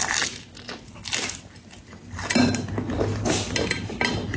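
Close-up chewing and crunching of a fried-batter Korean corn dog, with a few light clicks and taps. There is a near-silent lull in the middle.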